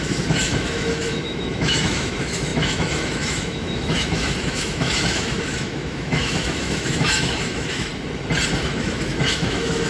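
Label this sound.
freight train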